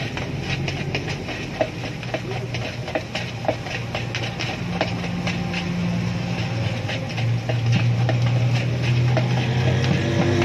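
Long-handled spoon stirring sweet corn kernels in a plastic bowl: many small irregular clicks and scrapes over a steady low hum, cutting off abruptly near the end.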